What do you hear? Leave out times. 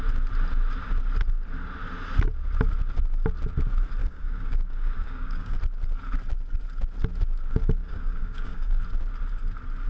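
Downhill mountain bike ridden fast down a gravel and dirt trail, heard from a helmet camera: a steady rumble of wind and tyres on the ground, with the bike knocking and rattling over bumps throughout.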